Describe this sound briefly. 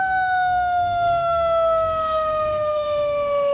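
Ladder fire truck's mechanical siren winding down in one long, slowly falling wail that fades as the truck drives away.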